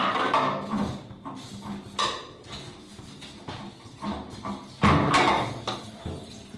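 A floor tom of a drum kit struck with two drumsticks: a handful of loud, irregular hits that ring after each one, with the loudest pair close together about five seconds in.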